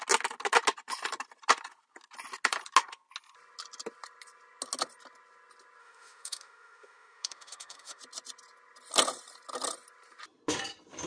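Plastic dishwasher spray-arm feed-tube parts clicking and rattling as they are pulled loose and handled. About three and a half seconds in this gives way to a faint steady hum, broken by a few single clicks.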